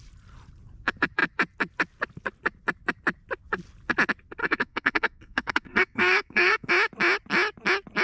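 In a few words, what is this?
duck call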